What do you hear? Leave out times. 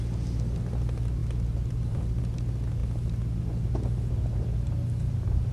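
Steady low drone of a running motor vehicle engine, even throughout.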